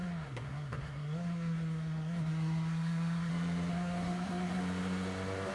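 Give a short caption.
Open-cockpit sports racing car's engine heard from the cockpit under hard acceleration, its pitch climbing through the revs and stepping at each upshift.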